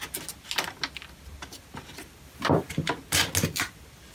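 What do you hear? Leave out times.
Green painter's tape being pulled off its roll in several short rasping stretches and pressed down along wooden edges to mask them, with small knocks and handling clicks in between.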